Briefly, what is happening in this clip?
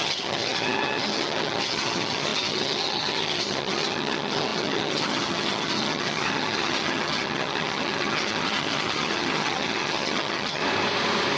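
Automatic leno mesh bag-making machine running steadily: its conveyor belts, rollers and industrial sewing head make a dense, even mechanical whir with a steady hum underneath.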